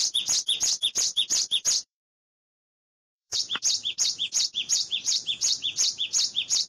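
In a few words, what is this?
tit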